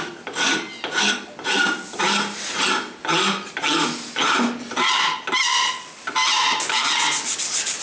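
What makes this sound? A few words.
rasp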